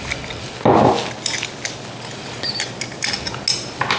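Steel hand-plane parts being handled: a sharp knock about a second in, then scattered light metallic clicks and clinks as the cap screw joining the chip breaker to the blade is unscrewed with a screwdriver and the chip breaker is lifted off.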